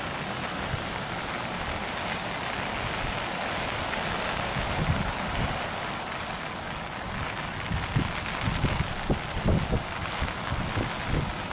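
Ocean surf from a typhoon swell breaking and washing up a sandy beach, a steady hiss of whitewater. From about seven and a half seconds in, gusts of wind buffet the microphone in irregular thumps.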